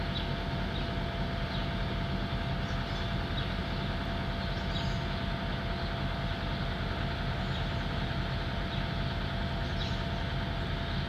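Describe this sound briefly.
Diesel engine of a Hitachi 670 high-reach demolition excavator running steadily.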